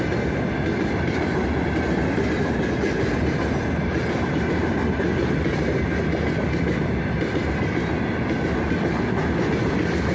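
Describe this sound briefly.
Freight train of open gondola wagons rolling past close by.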